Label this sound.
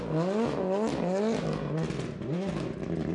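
rally car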